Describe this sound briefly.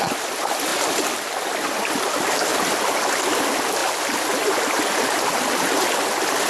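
Fast, rain-swollen creek water rushing steadily.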